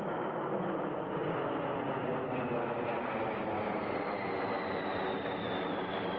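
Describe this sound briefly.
A formation of three military jet fighters flying overhead: a loud, steady jet roar with a high whine that slowly falls in pitch as they pass.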